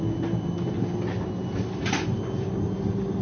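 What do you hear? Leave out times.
Siemens Combino Plus tram moving off from a stop.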